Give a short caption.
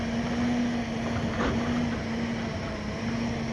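Diesel engine of a tracked John Deere forestry machine running steadily at a constant speed.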